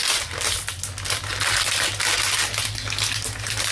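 Shiny mystery-pack wrapper being torn open and crinkled by hand. Rapid irregular crackling, loudest right at the start.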